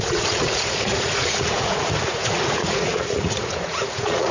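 Wind buffeting the microphone over water splashing and sloshing against a boat's hull, with irregular knocks and splashes.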